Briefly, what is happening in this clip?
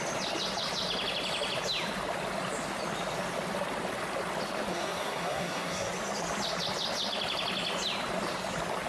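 A small stream running steadily over low rock ledges into a shallow pool.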